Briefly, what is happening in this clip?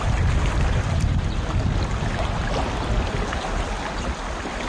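Small waves lapping and trickling among the shoreline rocks on a calm sea, a steady watery hiss.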